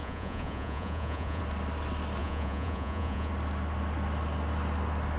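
Caterpillar motor grader's diesel engine running with a steady drone as the machine drags its ripper through stony, dusty soil, with a steady hiss of churned ground over it.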